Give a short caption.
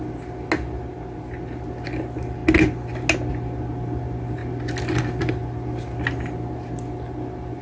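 Hand pop rivet gun squeezed several times.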